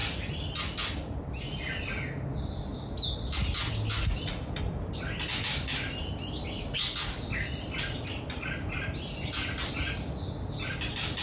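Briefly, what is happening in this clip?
Red-whiskered bulbul singing: short, chirpy, warbling phrases, one after another with brief gaps between them.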